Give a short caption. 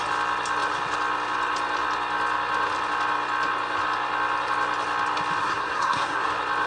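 Nostalgia electric ice cream maker running, its motor turning the canister in a steady mechanical hum made of several even tones, with a few faint clicks. The batch is in its last minutes of churning.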